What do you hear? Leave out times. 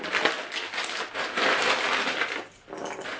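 Biscuits being crushed by hand in their crinkly plastic packaging: a dense crunching and crinkling.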